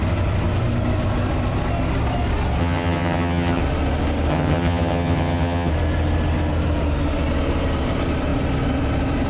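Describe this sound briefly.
UTB 445 DT tractor's four-cylinder diesel engine running as the tractor drives along, heard from inside the cab. The engine note drifts slowly up and down.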